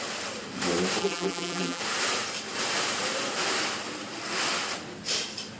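Thin plastic bag rustling and crinkling as it is handled, with a short burst of voice about half a second in.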